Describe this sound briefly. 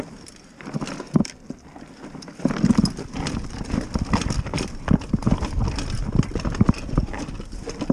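Mountain bike descending a rough downhill trail: a steady clatter of knocks and rattles from the bike over rocks and roots, with tyre and trail rumble underneath.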